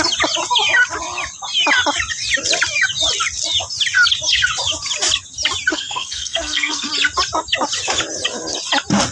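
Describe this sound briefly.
A flock of chickens clucking as they feed.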